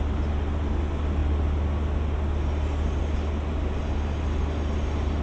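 Indian Pacific train's diesel engine running steadily: a constant low hum that does not rise or fall.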